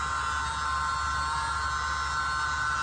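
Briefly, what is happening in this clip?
A tiny handheld mini leaf blower running steadily, a whirring hum with a high whine, blowing wet acrylic paint outward from the centre to open a flower bloom on the canvas.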